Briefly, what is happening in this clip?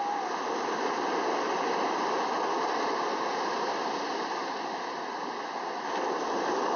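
Sea surf breaking and washing up onto a sandy beach.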